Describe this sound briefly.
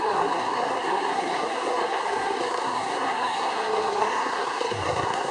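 Helicopter with a fenestron tail rotor hovering low.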